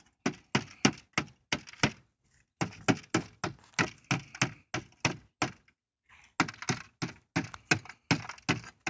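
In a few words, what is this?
hammer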